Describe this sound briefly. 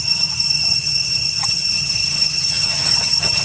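Steady, high-pitched insect drone with no break, like a cicada chorus, over a low rumble.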